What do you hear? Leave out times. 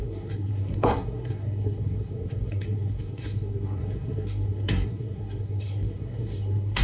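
A knife cuts pineapple over a blender jar, and the pieces drop into it, giving soft, irregular clicks and taps.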